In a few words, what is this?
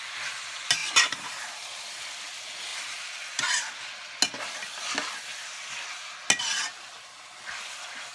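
frying meat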